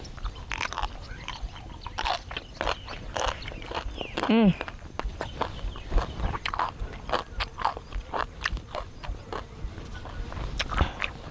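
A mouthful of raw pea eggplants being crunched and chewed, with irregular crisp crunches throughout. A short hummed vocal sound about four seconds in.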